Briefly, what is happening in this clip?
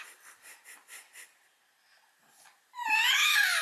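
Baby's high-pitched, wavering squealing cries in two loud bouts.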